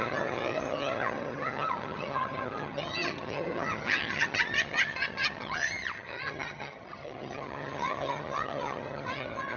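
Young children's high, excited voices and squeals over the steady hubbub of a crowd, with the busiest run of shrieks about three and a half to five and a half seconds in.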